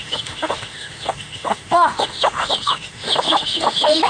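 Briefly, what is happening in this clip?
Chickens clucking in quick, dense strings.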